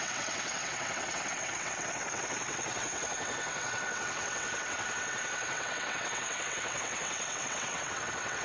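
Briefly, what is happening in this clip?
US Army helicopters, UH-60 Black Hawks and a twin-rotor CH-47 Chinook, running on the ground with rotors turning: a loud, steady turbine and rotor noise with two steady high-pitched whines.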